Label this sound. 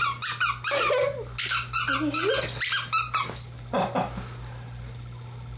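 squeaky toy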